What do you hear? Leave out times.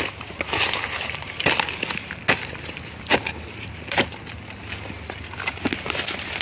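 A hand hoe striking into soil and dry roots again and again as a planting hole is dug.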